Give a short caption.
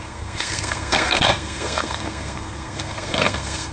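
Plastic DVD case being handled and turned over, with rustling and clicks.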